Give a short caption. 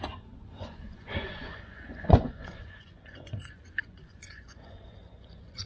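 Irregular knocks, rattles and scrapes of fishing gear being handled in a boat.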